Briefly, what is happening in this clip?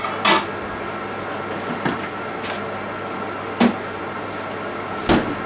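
Microwave oven running with a steady hum while heating potatoes.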